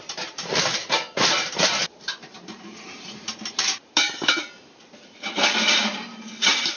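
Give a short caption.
Metal clinking and clattering from a small portable sheet-metal wood stove as its folding legs are set and its stove pipe is fitted, with stretches of scraping.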